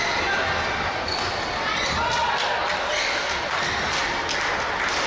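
Badminton rackets striking a shuttlecock during a doubles rally: a few sharp hits, several around the middle and more near the end, over continuous background chatter in a large echoing hall.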